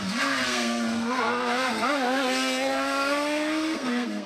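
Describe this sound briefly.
Historic rally car engine revving hard on a special stage, the pitch climbing and dropping sharply with each gear change.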